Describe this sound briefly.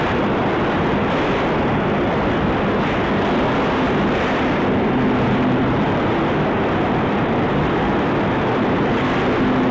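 Steel section rolling mill running while a red-hot bar is rolled through the stands: a loud, dense mechanical din.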